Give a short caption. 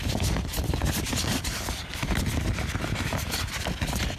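Paper documents and clear plastic sheet protectors rustling and crinkling as they are handled and slid into binder sleeves.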